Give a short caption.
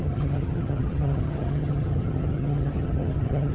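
Hanoi Metro Line 2A train pulling out of a station and running along the elevated track, heard from inside the car: a steady low rumble with a faint whine.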